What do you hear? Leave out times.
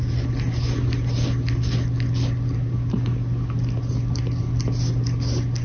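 Cat licking a person's hand right at the microphone: a quick run of soft, wet rasping clicks from its tongue.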